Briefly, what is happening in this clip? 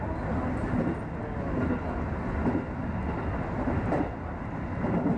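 Electric passenger train running at speed, heard from inside at the front of the train.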